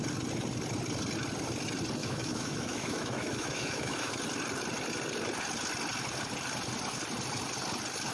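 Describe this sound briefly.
Diesel locomotive's engine running steadily as it hauls a train, heard close from the coach behind it, over the rumble of wheels on the track with a few sharp clicks from the rails.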